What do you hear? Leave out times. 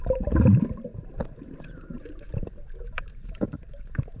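Muffled underwater sound heard through a submerged camera: low water rumble and gurgling bubbles, with many short sharp clicks and knocks throughout.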